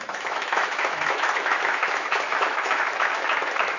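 Audience applauding: many people clapping, breaking out suddenly and keeping up steadily.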